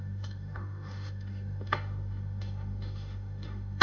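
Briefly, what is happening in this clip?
Small clicks and taps of eating a shrimp dinner by hand, five of them sharp and the rest faint, over a steady low hum.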